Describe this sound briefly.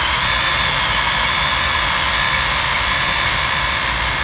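Huina remote-control excavator running, a steady mechanical whine of its electric motors that holds unchanged throughout.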